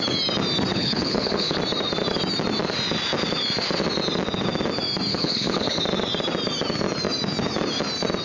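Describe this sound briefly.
Aerial fireworks going off in a dense barrage of bangs and crackling.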